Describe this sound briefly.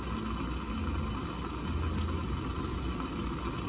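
1930s Silex vacuum siphon coffee maker brewing on its electric burner: water boiling in the lower glass bowl and bubbling up through the coffee in the upper bowl, a steady low rumble with scattered small ticks.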